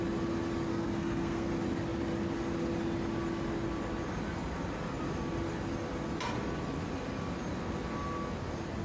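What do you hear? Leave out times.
Horizontal hydraulic baler compressing cotton fiber, running with a steady machine hum.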